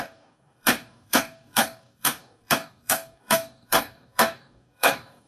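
Heavy hammer striking a socket that sits on a universal joint's bearing cap, driving the cap through the driveshaft yoke held in a vise. Eleven blows about two a second, the first one lighter, each with a short metallic ring.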